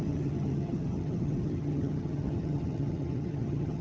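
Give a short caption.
Cabin drone of a high-wing turboprop airliner climbing after takeoff.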